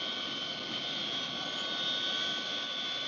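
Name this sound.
jet engine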